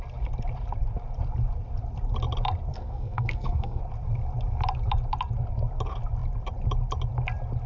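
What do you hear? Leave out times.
Muffled underwater sound from an action camera held just below the surface.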